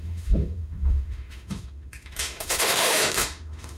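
Tape being pulled off a roll in a small dispenser box: a harsh, ripping rasp about a second long, a little past halfway, after a few light taps and clicks of handling.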